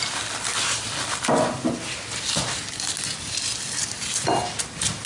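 Gloved hands rubbing and crushing ajwain (carom seeds) between the palms over a glass bowl of oil, giving a handful of short scratchy rustles.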